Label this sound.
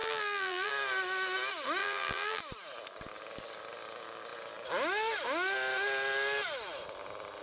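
chainsaw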